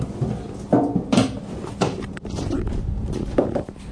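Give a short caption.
A galvanised-steel toolbox lid being lowered and shut.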